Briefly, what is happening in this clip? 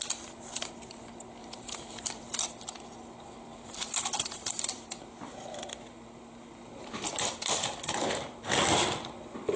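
Plastic toy train engines being handled: scattered clicks, taps and rattles of plastic parts.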